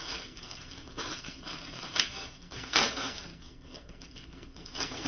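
Plastic packaging crinkling and rustling as a mini flexible tripod is unwrapped and handled, with two sharper crackles about two and three seconds in.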